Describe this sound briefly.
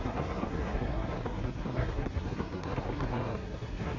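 Heavy wind buffeting the camera microphone, mixed with water rushing and splashing past the hull of a fast-moving inflatable boat.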